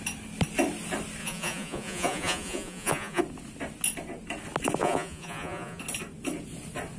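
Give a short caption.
Scattered light metallic clinks and knocks of tools or parts being handled.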